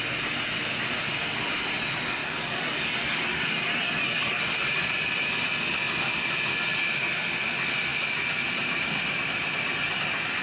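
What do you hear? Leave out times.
XY-OQ-7000A automatic napkin tissue folding machine running steadily, an even mechanical noise with a faint steady high tone through it.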